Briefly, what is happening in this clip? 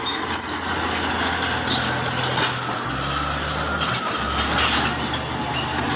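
Komatsu crawler bulldozer's diesel engine working under load, its note shifting up and down a few times, with steel tracks clanking and rattling over rocky ground.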